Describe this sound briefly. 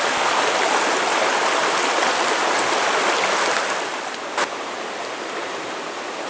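Mountain creek rushing over rocks: a steady wash of running water.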